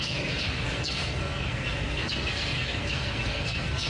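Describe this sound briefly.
Many small birds chirping in quick, overlapping calls, over a steady low hum.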